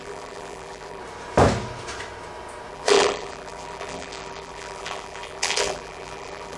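Clunks of a plastic bucket and kitchen things being handled on a wooden worktop: a knock, then a sharp, louder clunk about three seconds in, and a quick double knock near the end.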